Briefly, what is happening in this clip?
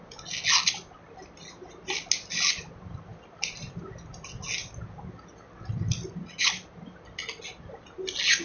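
Small scissors snipping slits into the edge of a paper circle: about a dozen short snips at uneven intervals.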